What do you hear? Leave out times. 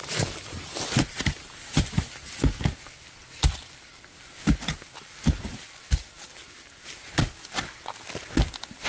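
A blade chopping bamboo shoots.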